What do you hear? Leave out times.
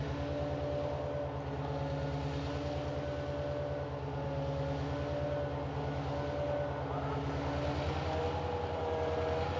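Heavy diesel engine running steadily at constant speed, with a fainter whine above it that wavers slightly in pitch.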